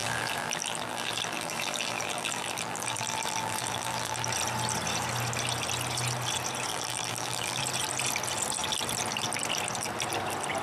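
Yellow antifreeze coolant pouring in a steady trickle from a plastic jug into a car's radiator filler neck, topping up a radiator that was low on coolant.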